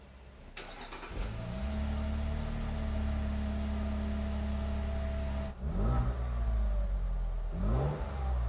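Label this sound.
car engine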